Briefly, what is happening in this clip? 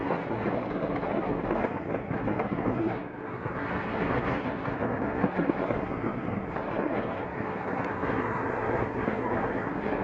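Wind buffeting the microphone of a camera mounted on a moving bicycle, a steady rushing noise.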